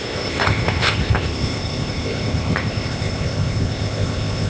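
Large building fire burning with a steady low rumble and sharp cracks and pops: a few close together about a second in, and another near three seconds.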